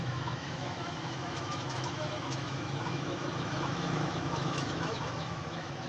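Vegetable lumpia frying in oil in a wok: a steady sizzle with a low hum under it. Faint bird chirps can be heard in the background.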